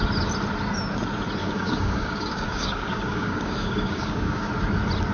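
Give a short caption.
Outdoor background of a steady low mechanical hum and rumble, with small birds chirping again and again over it.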